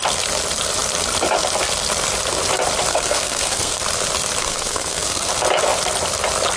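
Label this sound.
water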